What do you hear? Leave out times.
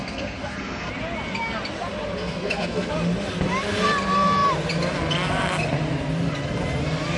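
Rallycross Supercar engines racing on the circuit, revving up and down through the gears.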